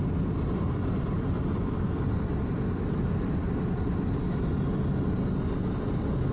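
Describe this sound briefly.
Steady road and engine noise of a car being driven, a constant low rumble with no breaks.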